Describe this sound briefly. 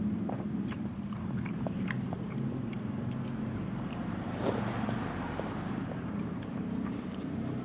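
Seblak noodles being slurped and eaten, with spoons now and then clicking against the plates. A steady low hum lies under it all and is the loudest sound.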